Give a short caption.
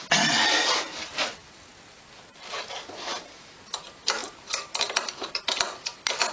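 Metal clinks, scrapes and rattles of a 10 mm spanner and metal engine parts as the nuts holding an inlet manifold flange to a Honda GX160 cylinder head are done up.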